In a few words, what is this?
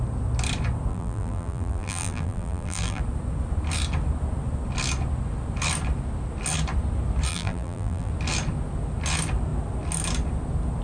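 ratchet wrench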